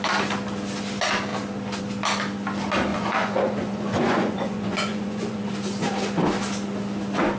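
A spoon knocking and scraping against a mixing bowl as cookie dough is stirred, in irregular clinks about once a second, over a steady low hum.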